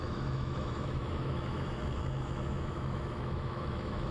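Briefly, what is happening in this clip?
Paramotor engine and propeller running steadily in flight, a continuous drone with small shifts in level.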